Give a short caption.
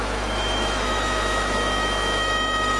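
Steady hiss and low mains hum of a quiet hall.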